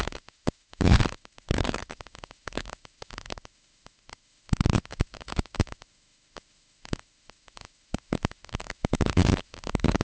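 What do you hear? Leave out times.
Static hiss from an analog TV tuner's audio on a weak, fading channel that apparently carries no sound. The noise crackles on and off in ragged bursts with short silent gaps.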